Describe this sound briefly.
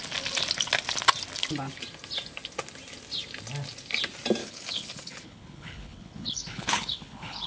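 Whole climbing perch sizzling as they deep-fry in hot oil in an aluminium kadai, with a metal spatula and wire strainer scraping and knocking against the pan as the fish are turned.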